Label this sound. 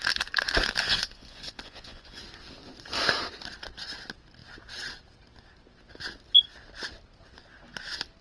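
card pack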